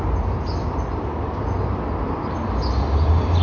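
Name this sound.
ambience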